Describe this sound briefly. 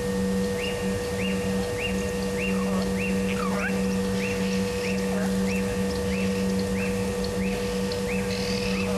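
Steady low electrical hum under outdoor bush sounds.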